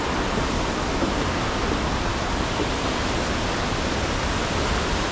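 Rushing water of a waterfall: a steady, even noise with no breaks.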